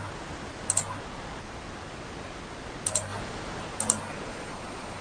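Sharp clicks at a computer, about four of them spaced roughly a second apart, a couple doubled, with faint room noise between.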